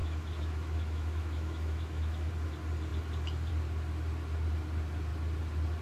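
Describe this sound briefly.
A steady low mechanical hum that runs without change, with a faint higher whine over it.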